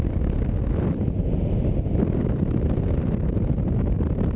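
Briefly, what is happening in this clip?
Wind rushing over a body-mounted camera's microphone while descending under an open parachute canopy.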